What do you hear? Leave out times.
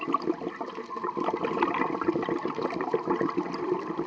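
Scuba diver breathing through a regulator underwater.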